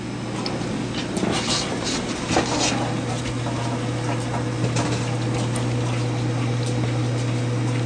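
Workshop room tone: a steady low hum, with scattered light clicks and rustles of handling noise over the first three seconds or so.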